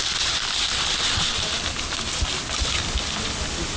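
Hands rubbing a cloth over newspaper: scattered rustling and small taps, with a few low knocks in the middle.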